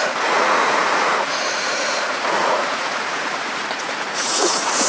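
Ramen noodles being slurped in several noisy draws, the longest and loudest near the end, over steady rain on the tent.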